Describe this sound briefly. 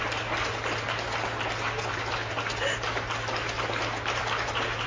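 Crowd noise: indistinct chatter with scattered clapping, over a steady low hum.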